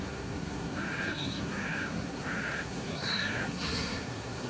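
Birds calling over a steady background hiss: a thin, high arched call recurring about every two seconds, and a run of four lower, harsher notes in quick succession through the middle.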